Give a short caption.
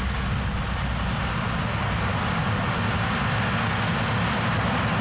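John Deere combine harvesting corn and a John Deere tractor pulling a grain cart alongside it, their diesel engines and machinery making a steady, loud drone that grows a little louder over the stretch.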